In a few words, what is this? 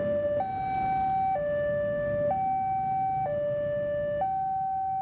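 level crossing alarm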